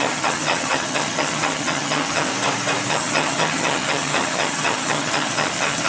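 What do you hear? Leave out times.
Hightex 733BP automated spiral sewing machine running steadily, its needle punching through a thick stack of stiff sisal buffing-wheel cloth in a fast, even stitching rhythm over a steady motor hum.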